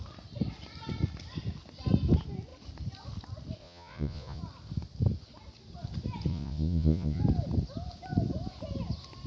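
Irregular footsteps and handheld-camera bumps while walking on a paved path, with children's voices calling out, clearest near the end.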